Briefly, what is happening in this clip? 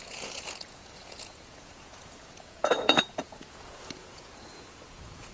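Cast iron lid of a small Lodge camp Dutch oven set onto the pot.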